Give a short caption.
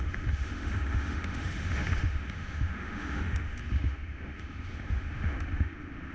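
KTM SX-F 250 four-stroke motocross bike engine revving up and down while racing, over a heavy low rumble.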